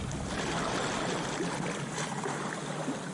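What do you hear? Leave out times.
Small waves lapping on a pebble shore.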